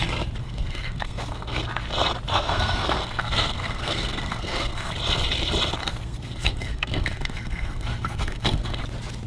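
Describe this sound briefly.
Small Ibex finger plane shaving the hard maple carve top of a Les Paul-style guitar body: a long run of short, irregular scraping strokes of the blade across the wood, over a steady low hum.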